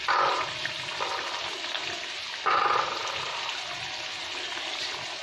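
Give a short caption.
A pan of sardine sambal with long beans sizzling, with a run of short wet plops as tofu cubes are dropped into the sauce by hand.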